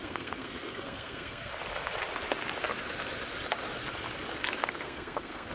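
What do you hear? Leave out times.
Outdoor ambience: a steady hiss that slowly grows louder.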